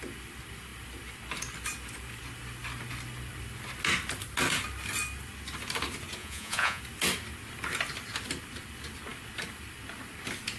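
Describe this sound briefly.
Small plastic clicks and ticks of a RAM module being handled and seated in its motherboard slot inside an open desktop PC case.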